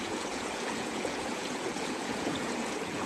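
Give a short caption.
Fast-running river water rushing steadily over rocks and shallow rapids.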